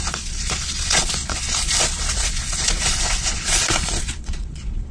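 Bubble wrap being pulled open and unwrapped by hand: irregular crinkling and crackling with sharp clicks, easing off about four seconds in.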